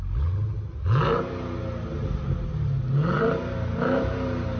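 Dodge Challenger SRT's Hemi V8 revved while parked: three sharp blips of the throttle, about a second in, just past three seconds and about four seconds in, with the engine note dropping back toward idle between them. This is the car's 'before' sound, still on its mufflers ahead of a muffler delete.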